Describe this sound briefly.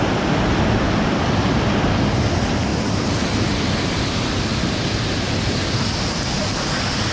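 Loud, steady rush of water from a tall waterfall, a continuous roar of falling water.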